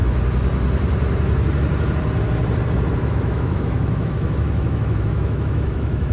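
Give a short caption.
Heavy truck's engine and road noise: a steady, loud low rumble with no change in pitch.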